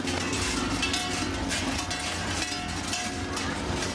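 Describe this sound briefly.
Krampus bells (large cowbells worn by the Perchten runners) clanging continuously and densely, over a steady low rumble.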